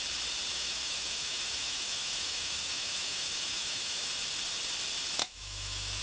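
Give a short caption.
Compressed air hissing steadily out of the compressor tank.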